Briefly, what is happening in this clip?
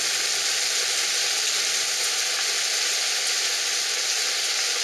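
Heavy hailstorm.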